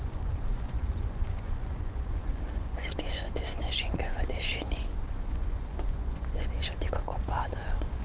tree crown poems, Piramida - white
light snow, spoken words and whisperings, wind, snowflakes ...
Maribor, Slovenia, 24 January 2013, 16:19